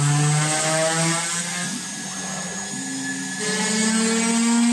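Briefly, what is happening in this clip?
Homemade CNC router milling pockets into plywood with a 5 mm end mill.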